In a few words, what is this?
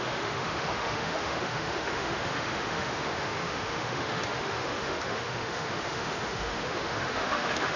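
stream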